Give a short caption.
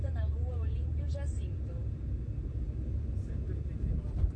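Low, steady engine and road rumble of a vehicle pulling away from near standstill and picking up speed, heard from inside the vehicle.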